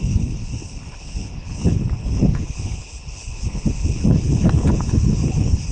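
Steady, high-pitched chorus of insects in dry scrub, with irregular low rustling of brush and a few faint clicks underneath.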